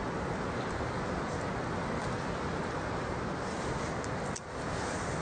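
Steady wind buffeting the microphone, with one sharp snip of hand pruning shears about four and a half seconds in.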